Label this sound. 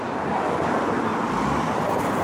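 road traffic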